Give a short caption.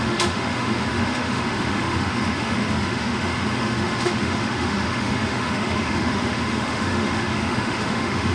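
Gas furnace running with a steady mechanical hum.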